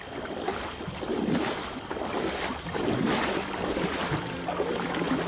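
Water splashing and sloshing around a person's legs as he wades through knee-deep water, a surge of sloshing with each stride, about one a second.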